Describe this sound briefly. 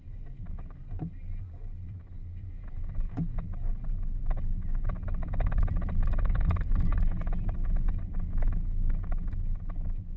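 Off-road vehicle driving over a rough dirt track, heard from inside the cabin.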